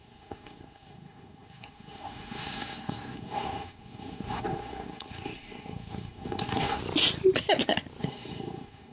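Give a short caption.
Tabby cat purring quietly, close to the microphone, as it is stroked.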